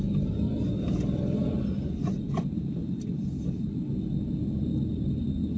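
Car driving slowly along a city street: a steady low rumble of engine and tyre noise, with a few light clicks about two and a half seconds in.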